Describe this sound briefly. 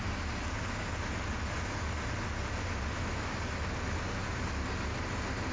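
Loud, steady drone of airport ramp machinery running, with a strong low hum under an even hiss.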